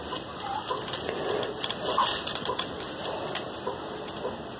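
Small acrylic beads clicking lightly against each other as the beaded doily is handled and turned over, with a cluster of quick clicks about two seconds in.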